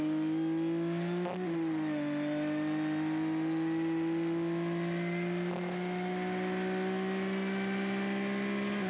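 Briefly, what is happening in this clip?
The hand-built 6-litre naturally aspirated V12 of a land-speed lakester on a full-throttle run, heard from inside the cockpit.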